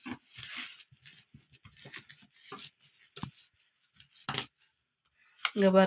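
Metal coins clinking and sliding against one another as they are handled on a cloth, with paper banknotes rustling. The sound comes as short, scattered clinks, the sharpest about four and a half seconds in.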